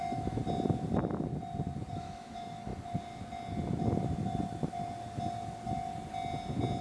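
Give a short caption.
A Sotetsu electric commuter train rumbling over a level crossing, its wheels knocking unevenly over the track.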